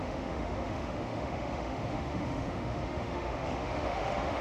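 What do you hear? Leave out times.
SMRT CT251 metro train running, heard from inside the car.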